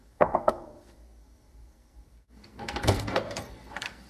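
Knuckles rapping a few times on a room door, then a couple of seconds later the latch clicks and the door is pulled open with a thud.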